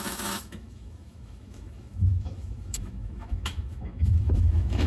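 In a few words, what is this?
welder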